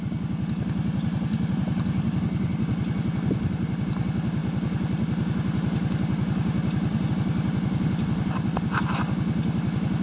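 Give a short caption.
An engine idling steadily, a low, even, rapidly pulsing sound.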